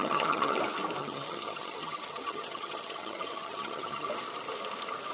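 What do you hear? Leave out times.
Scuba regulators underwater.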